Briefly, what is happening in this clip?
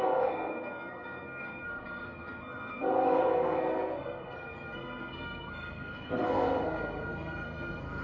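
Canadian Pacific freight locomotive's multi-tone horn blowing for a level crossing as the train approaches.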